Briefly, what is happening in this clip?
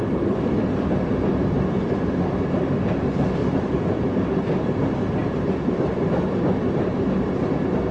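Amtrak passenger train running through a rail tunnel: the wheels on the rails make a loud, steady rumble that fills the tunnel.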